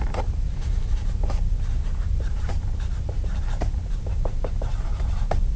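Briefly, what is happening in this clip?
Felt-tip marker writing on a cardboard card box in a few short scratching strokes, among light clicks and rustles of cards and packaging being handled.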